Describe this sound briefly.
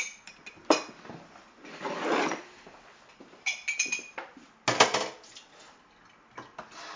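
Kitchen sounds of dishes being handled: a series of sharp clinks and knocks of crockery and cutlery, with short spells of running water in between.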